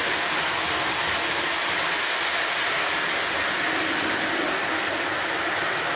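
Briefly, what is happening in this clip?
Lionel O-gauge Santa Fe ALCO FA diesel train running on three-rail track, a steady whir of its electric motor and rumble of wheels over the rails. It swells slightly as the train comes near.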